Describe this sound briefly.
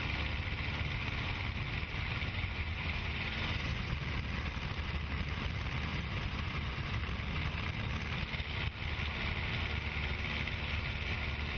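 de Havilland Tiger Moth's Gipsy Major four-cylinder inverted engine running steadily at take-off power, with slipstream rushing past the open cockpit, through the take-off run and climb.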